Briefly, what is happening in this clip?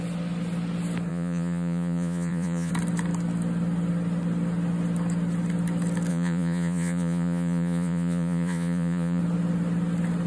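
Steady low electric hum of a motor or appliance, unchanging in pitch, with a few faint scattered light ticks over it.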